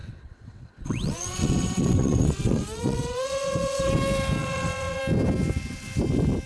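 The electric motor and pusher propeller of a Skysurfer foam RC plane spinning up sharply about half a second in to a steady high whine at launch throttle, stepping up a little near the middle, as the plane is hand-launched. Wind gusts rumble on the microphone underneath.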